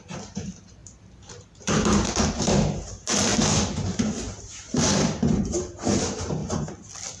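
A cardboard box being opened by hand: packing tape slit with a blade and torn, then the cardboard flaps pulled back, in several short scraping, tearing bursts.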